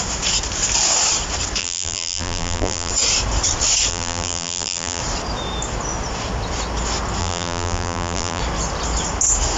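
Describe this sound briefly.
Scraping and digging in loose sandy earth.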